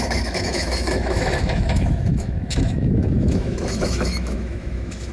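A mini excavator's diesel engine runs steadily on a construction site. Gravel crunches and scrapes over it, heaviest in the middle, with a sharp knock about two and a half seconds in.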